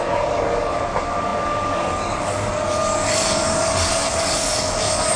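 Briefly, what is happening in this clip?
Electric suburban train heard from inside the carriage, its traction motors whining in several tones that slowly rise in pitch as it gathers speed.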